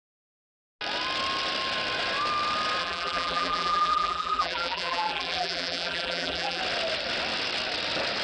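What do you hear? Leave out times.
Dense, unbroken crackle of firecrackers going off, loud throughout.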